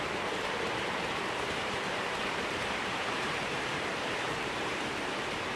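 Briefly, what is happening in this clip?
OO gauge model trains running on the layout track.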